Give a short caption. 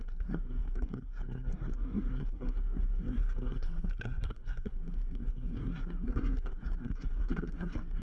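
Wind rushing over the camera microphone with the rattle and crunch of a mountain bike riding down a rough, wet gravel trail, with frequent short knocks from the bumps.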